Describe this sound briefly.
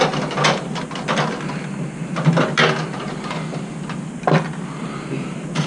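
Small clicks and rattles of a hand tool and wire leads being worked inside a fluorescent light fixture.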